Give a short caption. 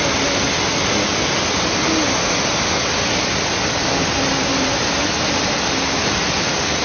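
Muddy flash-flood water cascading down a rock face and rushing across a flooded car park, a steady, loud rush of water.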